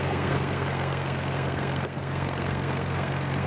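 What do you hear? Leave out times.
1981 BMW R65's air-cooled flat-twin engine running steadily while riding, under a heavy rush of wind and road noise.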